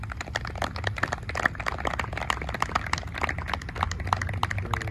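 Applause from a small audience: many separate hand claps, starting right away and keeping on.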